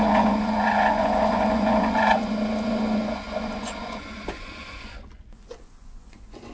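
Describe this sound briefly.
Drill press running as its twist bit bores into a metal block held in a machine vise: a steady motor hum with a scraping cutting noise.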